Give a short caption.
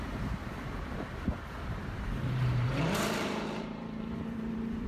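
Car engine and road noise heard from inside the cabin while driving in highway traffic.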